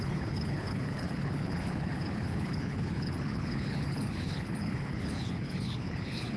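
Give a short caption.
Insects trilling continuously, a high, fast-pulsing buzz that holds steady, over a low steady rumble of outdoor background noise.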